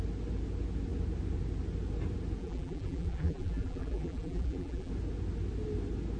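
Heavy diesel machinery running steadily at low revs, a low even drone, with a short knock near the end.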